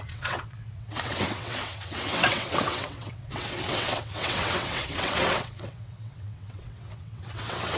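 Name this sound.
rag rubbing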